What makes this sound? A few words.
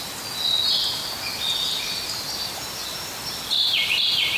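songbird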